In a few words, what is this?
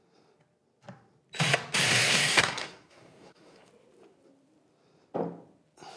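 cordless drill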